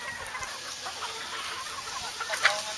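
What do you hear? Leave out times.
A flock of chickens clucking and calling over one another, with roosters crowing now and then.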